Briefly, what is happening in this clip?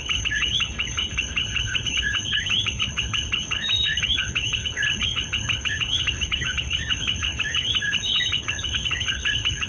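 Chorus of coquí frogs: many short chirping calls overlapping in a dense, continuous pulsing, with a steady high tone above it.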